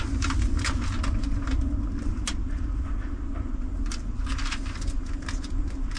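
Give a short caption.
Scattered light clicks and taps of mosaic tile sheets being pressed and fitted onto a wall by hand, over a steady low rumble.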